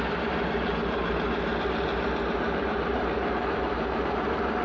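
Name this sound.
diesel locomotive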